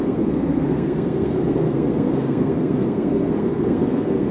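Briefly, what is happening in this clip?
Steady cabin noise inside a jet airliner climbing after takeoff: the engines at climb power and rushing air make an even, low-pitched rushing drone with no change.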